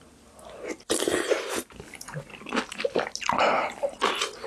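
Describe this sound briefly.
Close-miked eating sounds: a person chewing and biting mouthfuls of pork kimchi stew with ramen noodles and rice, with wet smacking and crunches of kimchi.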